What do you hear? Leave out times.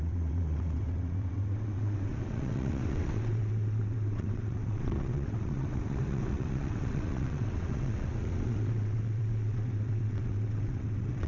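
Kawasaki Z750's inline-four engine running steadily while riding, with wind rushing over the microphone.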